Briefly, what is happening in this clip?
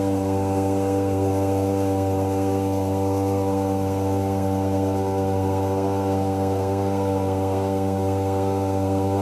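Small 3 hp outboard motor running at a steady throttle, pushing the boat along: an even, unchanging buzzing drone.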